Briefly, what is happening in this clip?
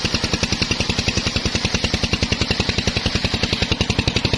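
Engine-driven homemade circular saw bench running steadily, its large blade ripping a mahogany log lengthwise into beams.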